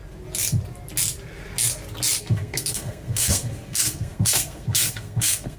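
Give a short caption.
Flexible plastic drain hose and its fittings being handled and worked into place.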